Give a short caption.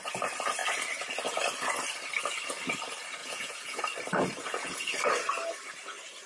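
Kitchen pan-and-utensil handling.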